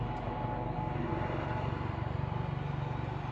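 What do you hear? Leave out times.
Rescue helicopter flying overhead on its landing approach: a steady drone of turbine and rotor that swells and fades in waves as it passes.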